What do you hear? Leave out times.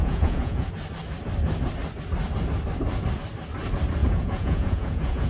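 A 1927 SACM 040 T steam tank locomotive and its carriages running uphill, heard from an open carriage coupled right behind the engine: a steady, loud rumble and clatter of wheels on rails with the locomotive working.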